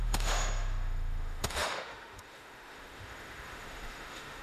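Two shots from an FN 502 Tactical .22 LR pistol, about a second and a half apart, in the first two seconds.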